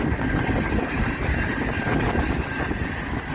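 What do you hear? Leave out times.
Double-stack intermodal container train rolling past: a steady rumble of steel wheels on rail.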